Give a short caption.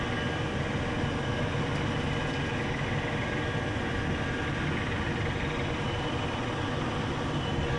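Harrison metal lathe running steadily while screw-cutting a thread on a steel shaft.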